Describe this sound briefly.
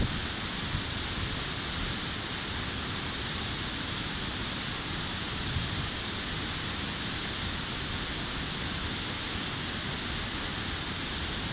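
Steady rush of a mountain stream pouring over a low concrete weir: an even, unbroken wash of water noise.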